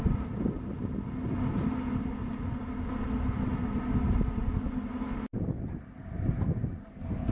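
Window air conditioner running, heard at the deck hatch where its air passes through galvanized ducting: a steady machine hum with a held low tone over an uneven low rumble. A little past halfway the sound drops out for an instant and comes back rougher.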